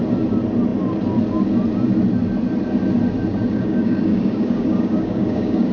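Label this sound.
glider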